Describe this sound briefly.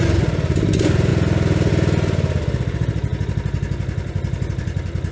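Briggs & Stratton 15.5 hp engine of a Troy-Bilt Pony riding lawn tractor running smoothly on its freshly cleaned carburetor.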